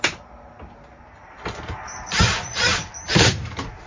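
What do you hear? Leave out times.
Plastic ceiling cover of an RV rooftop air conditioner clicking and knocking as it is pushed into place.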